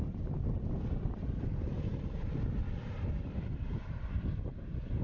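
Light helicopter flying away overhead: its rotor and turbine engine running loud and steady.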